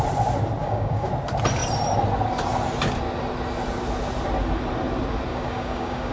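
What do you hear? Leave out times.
Running noise of the Cassiopeia sleeper train heard inside a compartment: a steady low rumble.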